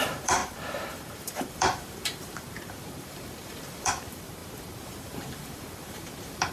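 A few sharp, short metallic clicks spread out over several seconds, with quiet between them, as slip-joint pliers grip and work a steel oil pump pickup tube into the oil pump.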